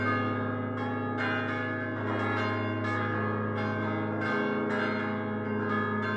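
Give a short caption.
Five fixed-hung church bells cast by Prospero Barigozzi in 1928, rung together in a solemn peal by swinging their clappers by hand.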